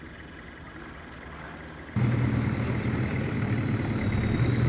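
Longtail boat engine running steadily, cutting in abruptly about two seconds in, with a thin high whine above it.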